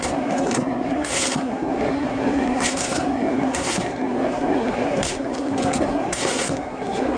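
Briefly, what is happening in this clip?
Stick (arc) welder tacking two steel tubes together.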